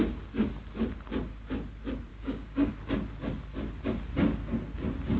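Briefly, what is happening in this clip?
LMS Princess Royal class steam locomotive No. 6207 pulling away.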